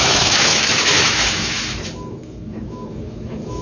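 Paper rustling as the cover sheet and sublimation transfer paper are pulled off a freshly pressed shirt on a heat press, fading out about halfway through.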